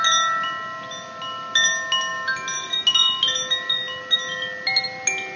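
Koshi wind chime, a bamboo tube with tuned metal rods inside struck by a central clapper, shaken by hand: a loud strike at the start, then a steady run of strikes whose clear notes keep ringing and overlap into a shimmering chord.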